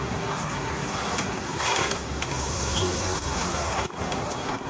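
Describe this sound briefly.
A steel trolley floor jack being positioned under a van's sill: short metal knocks and scrapes over a steady rumble of motor vehicles.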